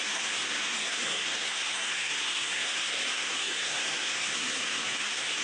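HO-scale model coal train's hopper cars rolling past on the track: a steady rushing hiss of small metal wheels on rail.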